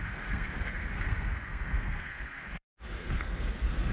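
Sea waves washing against shore rocks, with wind buffeting the microphone as a steady low rumble. The sound drops out completely for a moment about three seconds in.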